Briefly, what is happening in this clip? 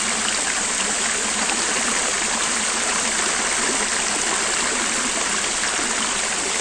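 Clear stream's running water, a steady rush that does not change.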